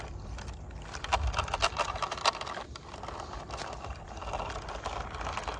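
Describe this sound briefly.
Radio-controlled toy monster truck driving over loose gravel: the tyres crunch and crackle over the stones while its small motor and gears whir. The crackle thins out briefly a couple of times.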